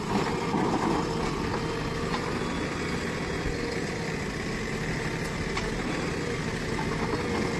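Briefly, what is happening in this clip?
JCB 3DX backhoe loader's diesel engine running steadily while the backhoe digs into a pile of stones and earth, with a steady whine over the engine.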